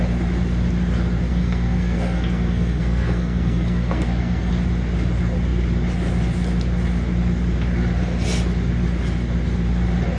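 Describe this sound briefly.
Steady low hum, with a few faint clicks.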